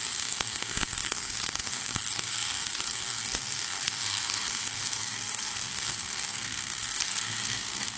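Robotic arc-welding torch running a weld along a steel fence post: a steady crackling sizzle with frequent sharp pops of spatter.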